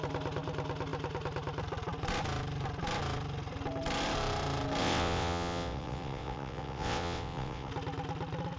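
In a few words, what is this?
go-kart engine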